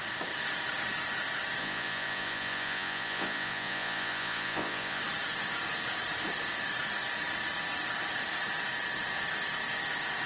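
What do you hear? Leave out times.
Shot blasting machine for concrete pavers running.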